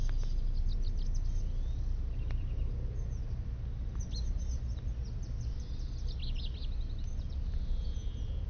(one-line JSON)
{"title": "Bridge Villa Camping, Crowmarsh Gifford, Wallingford, Oxfordshire, UK - Dozing and waking in the tent near the A4074", "date": "2010-06-13 08:00:00", "description": "Made this recording in 2010 when I was doing a lot of exploratory walks around the A4074 road, trying to get closer to the landscape which I am often separated from by my car when I am driving on the road there. I did the walk in two parts, starting in Reading, and taking the footpaths around the A road as it is far too dangerous to walk directly on the road the whole way. I camped overnight in Wallingford on the night of the first day of walking, then met Mark early on, and walked the rest of the way into Oxford. I set up my recorder in the tent before I went to sleep, ready to record the early morning birds. Woke up, put it on, then fell back asleep. In this recording I am dozing with the birds and there is an aeroplane, a little light rain, and some tiny snoring. It was close to 8am if I remember rightly. Just recorded with EDIROL R-09 and its onboard microphones. I kept in the part at the end where I wake up and turn off the recorder!", "latitude": "51.60", "longitude": "-1.12", "altitude": "47", "timezone": "Europe/London"}